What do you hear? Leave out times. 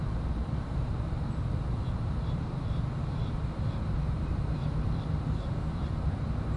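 Steady low outdoor rumble with a faint hum.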